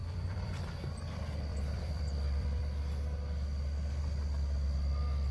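Land Rover Discovery 2 engine running at low speed as it crawls over a rocky trail, a steady low drone that grows gradually louder as it approaches.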